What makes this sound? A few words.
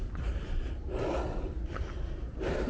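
breathing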